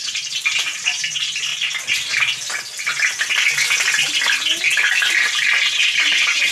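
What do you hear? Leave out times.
Chopped garlic sizzling in hot oil in a large wok over a wood fire: a steady frying hiss with fine crackles, the first step of sautéing for pancit.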